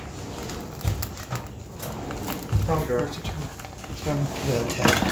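Eggs frying in a nonstick pan with a steady sizzle. A few light knocks come about a second in, and a voice speaks briefly twice in the second half.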